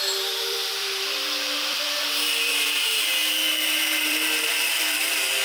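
Handheld angle grinder cutting through steel tubing. The motor's whine drops in pitch as the wheel bites into the tube about half a second in, and the cutting hiss grows stronger midway. The sound stops abruptly near the end.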